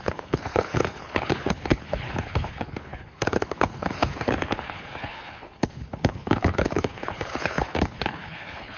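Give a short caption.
Fireworks finale barrage.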